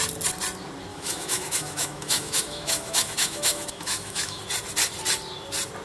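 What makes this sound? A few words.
zester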